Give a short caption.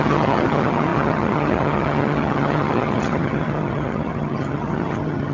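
Surf washing onto a sandy beach mixed with wind on the microphone.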